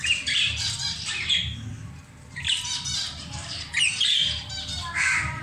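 Budgerigars calling in short harsh squawks and chirps, several calls overlapping, with louder bursts spread through.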